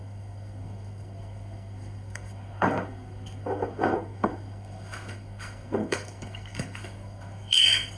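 Spice jars being handled and set down on a granite worktop: a string of light knocks and clicks, then one sharp clink near the end.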